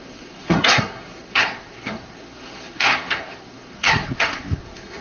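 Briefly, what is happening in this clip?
Glass top panel knocking and clinking against a metal console table frame as it is set into place: several sharp knocks, some with a short ring.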